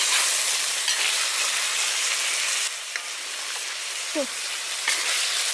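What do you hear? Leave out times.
Chicken pieces sizzling and frying in oil in a black iron wok, stirred with a metal spatula that scrapes and knocks against the pan.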